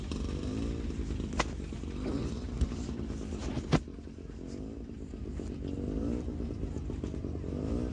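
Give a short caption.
Vintage tractor engines running, their pitch rising and falling a little, with three sharp clicks.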